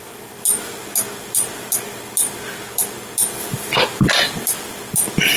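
A series of sharp computer clicks from a keyboard and mouse being worked, about two a second, with a duller knock about four seconds in.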